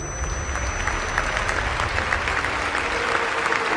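A faint, dense patter of many small taps, like distant applause, over a low rumble that fades out partway through.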